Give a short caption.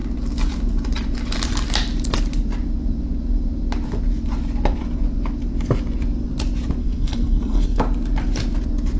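Plastic-and-cardboard blister packaging being torn open and handled: the clear plastic tray crinkles and the cardboard backing tears.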